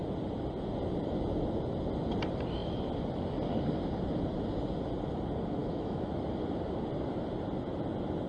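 Steady low wind noise buffeting the microphone, with a faint click about two seconds in.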